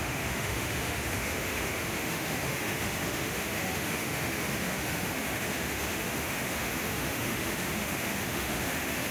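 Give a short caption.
Trümmelbach Falls, glacier-fed waterfalls plunging through a narrow rock gorge: a loud, steady roar of crashing water.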